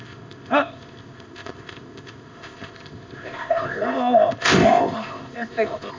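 A group of men shouting and groaning in reaction to a missed American-football throw, with one loud, sharp crack among the voices a little over halfway through. There is also a brief yelp about a second in.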